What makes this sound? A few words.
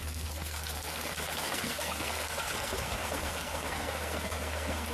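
running water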